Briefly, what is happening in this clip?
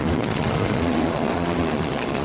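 Steady roar of wind and rain from a tornado passing close by, heard from inside a vehicle, with scattered sharp ticks of rain and debris striking it.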